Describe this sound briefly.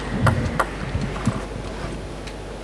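Table tennis ball clicks in a quiet arena: a few scattered bounces early on.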